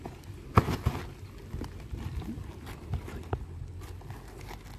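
Wire-mesh cage trap and its metal hooks clinking and rattling as they are handled by hand, a sharp click loudest about a second in, with scattered smaller clicks and rustling of dry leaves.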